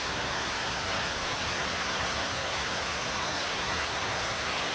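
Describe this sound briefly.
Steady rushing of a waterfall's falling water, even and unbroken.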